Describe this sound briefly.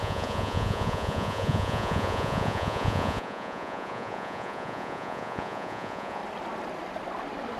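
Forest stream rushing over rock slabs in a small cascade.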